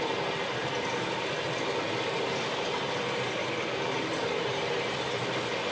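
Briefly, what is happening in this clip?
Batch mixer running steadily, its paddle arms churning a load of oiled maize in a steel trough: a continuous mechanical whirr with the rustle of moving grain and faint ticks.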